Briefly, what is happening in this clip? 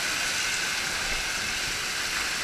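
Indoor waterpark din: a steady hiss of spraying and splashing water, with a background of many voices and children's shouts.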